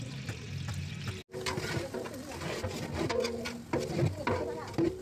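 Sliced onions sizzling and frying in hot oil in a large metal pot, with the scrapes and knocks of a ladle stirring them. The sound cuts out briefly about one and a half seconds in, then comes back louder and more crackly.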